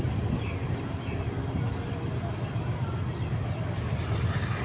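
An insect trilling steadily, its high buzz swelling in a regular pulse a little under twice a second, over a low rumble.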